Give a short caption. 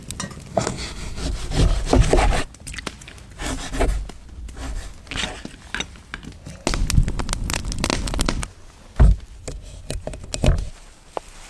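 Camp fire-making and breakfast preparation.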